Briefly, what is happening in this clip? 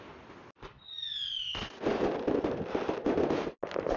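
Fireworks going off densely: a continuous run of bangs and crackling from many shells and firecrackers.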